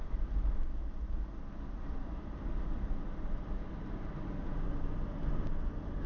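Vehicle driving along, heard from inside the cab: a steady low rumble of engine and road noise.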